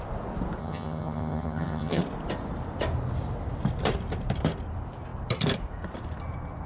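A string of short, sharp knocks and clicks, about seven of them with the last a quick double, as a knife works through wild hog meat and the pieces are handled. A steady low rumble lies underneath.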